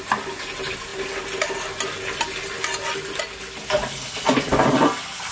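A utensil stirring and clicking against a pot over a steady sizzling hiss while instant black-bean noodles (Jjapagetti) are cooked, with a louder scraping stir a little before the end.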